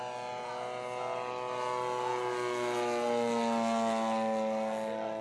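Large radio-controlled scale warbird model airplane's engine and propeller running as it flies past. The pitch drops steeply at the very start, then sinks slowly as the sound grows louder to a peak about three and a half seconds in, easing off near the end.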